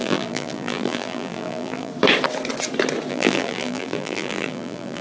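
A fox terrier moving about among hollow plastic ball-pit balls on a wooden floor: scattered light clicks and knocks, the sharpest about two seconds in and a few smaller ones soon after, over a faint steady hum.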